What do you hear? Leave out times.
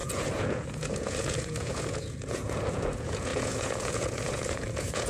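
Dry multani mitti (fuller's earth) clay chunks crushed and rubbed between the fingers, the grit and powder falling into a terracotta pot: a steady stream of many small crackles over a soft rustle.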